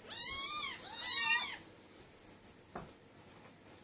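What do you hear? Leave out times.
A litter of young kittens mewing hungrily for food, many high, arching mews overlapping one after another.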